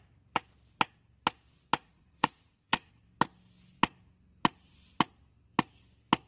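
A wooden board hammering down on the end of a metal tube, thirteen sharp knocks at about two a second. The blows drive the tube into the broken ski pole's shaft to join the two halves.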